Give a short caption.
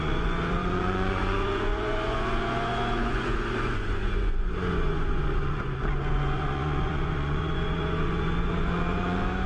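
Formula Mazda race car's rotary engine, recorded onboard at speed. Its pitch climbs under acceleration, drops at each upshift and falls away when braking for corners.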